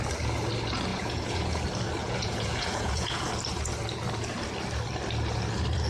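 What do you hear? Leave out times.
Batter-coated cauliflower florets deep-frying in oil: a steady sizzle with scattered small crackles and pops, and now and then the scrape of a perforated steel skimmer turning the pieces over in the pan.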